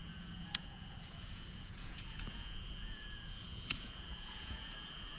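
Insects chirring steadily with a high, unbroken tone over a low rumble, and two sharp clicks, one just under a second in and another about four seconds in.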